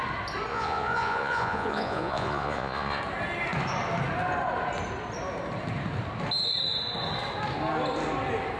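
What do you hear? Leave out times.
A basketball bouncing on a hardwood gym floor during play, with voices in the gym throughout.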